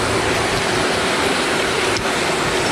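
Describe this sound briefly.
Pond aerators splashing water: a steady rushing noise, with a faint steady hum underneath.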